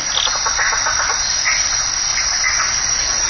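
A steady, high-pitched chorus of chirping insects, like crickets, as a natural ambience bed.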